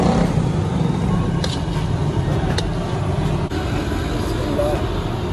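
Steady street traffic rumble with voices in the background, and a few sharp clicks about one and a half and two and a half seconds in.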